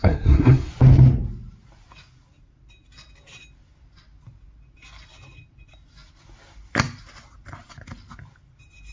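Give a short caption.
Heavy steel parts handled on a workbench.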